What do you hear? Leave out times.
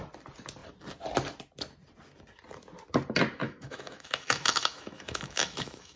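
Packing tape being peeled and ripped off a cardboard shipping box, with crinkling of the wrapping.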